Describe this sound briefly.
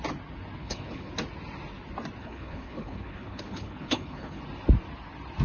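Sharp plastic clicks and taps from handling the blue air filters and hinged front panel of a split-type wall air conditioner, scattered irregularly.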